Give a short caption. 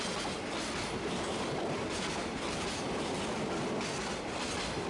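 Freight train of container flat wagons rolling past at steady speed, a continuous run of wheel clatter over the rail joints with rumbling running noise.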